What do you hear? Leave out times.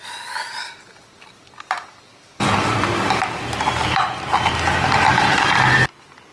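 A paper sheet crinkling and a thin clear plastic cup lid crackling and clicking as they are pressed down over a plastic cup, in separate stretches of handling with sharp clicks.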